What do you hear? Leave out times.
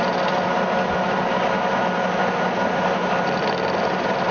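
Metal-turning lathe running at a steady speed, its geared headstock giving a steady whine made of several tones.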